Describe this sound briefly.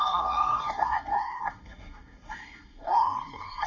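Roosters crowing: two loud, drawn-out crows.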